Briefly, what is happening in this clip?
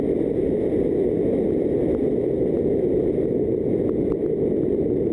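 Steady low rumble of a car on the move: road and wind noise on the microphone of a camera mounted on the vehicle, with no clear engine note standing out.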